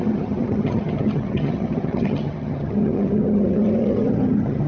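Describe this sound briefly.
Car engine and tyre noise heard from inside the cabin while driving: a steady hum from the engine over road rush.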